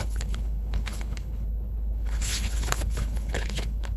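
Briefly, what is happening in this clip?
Hands handling paper tags and cards and clear plastic pockets: irregular paper rustling, sliding and crinkling, with a few sharper rustles.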